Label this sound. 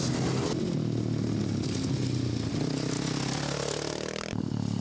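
dirt bike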